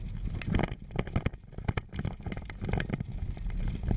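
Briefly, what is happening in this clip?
Truck driving along a rough dirt road, heard from its open cargo bed: a steady low engine-and-road rumble with constant rattling and jolts from the bumps.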